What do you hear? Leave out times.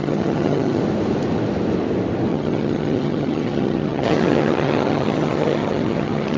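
Steady wash of ocean surf on a rocky shore, with some wind on the microphone.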